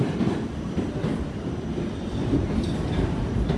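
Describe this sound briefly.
R46 New York City subway car running between stations, heard from inside the car: a steady rumble of wheels on rail with scattered clicks over rail joints and a faint, steady high tone.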